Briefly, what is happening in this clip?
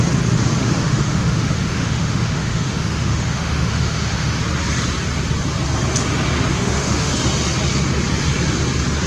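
Steady outdoor background noise: a low rumble under an even hiss, like distant road traffic.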